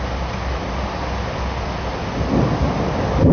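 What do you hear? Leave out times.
Heavy downpour hissing steadily.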